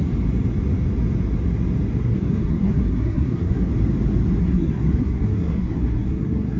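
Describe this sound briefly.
Cabin noise of a Boeing 737-800 with CFM56-7B engines on short final, a steady low rumble.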